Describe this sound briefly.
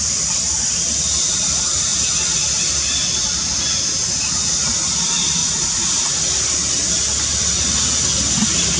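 Steady, high-pitched drone of an insect chorus in the trees, unbroken throughout.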